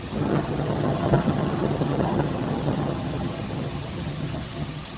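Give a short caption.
Steady rain falling.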